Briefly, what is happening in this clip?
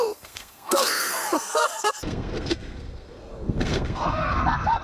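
Wind buffeting the microphone and tyres rumbling over a dirt trail as an electric mountain bike is ridden over jumps, with a few short shouts.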